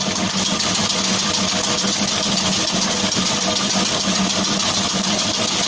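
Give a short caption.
Commercial planetary mixer running, its wire whip beating eggs for sponge cake batter in a stainless steel bowl: a steady motor hum with a hissing whir of the whisk.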